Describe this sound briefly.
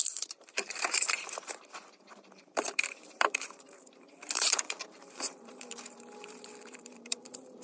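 Clear plastic blister packaging crinkling, crackling and tearing as it is pulled apart by hand, in irregular bursts with a few sharp snaps.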